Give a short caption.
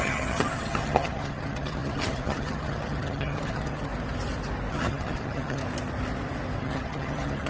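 Steady low machine hum.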